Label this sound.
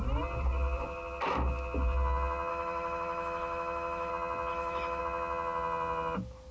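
electric motor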